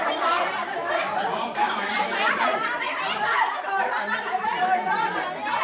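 Many people chattering and talking over one another at once in a crowded room.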